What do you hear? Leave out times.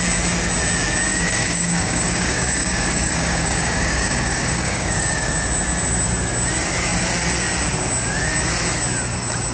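Walkera QR X350 Pro quadcopter's electric motors and propellers buzzing steadily in flight, the whine wavering in pitch as it manoeuvres.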